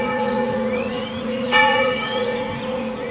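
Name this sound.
church bell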